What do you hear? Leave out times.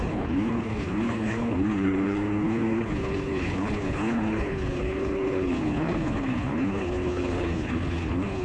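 2021 Husqvarna FC 250's single-cylinder four-stroke engine ridden hard on a motocross track, the revs climbing and dropping back again and again as the throttle is opened and closed.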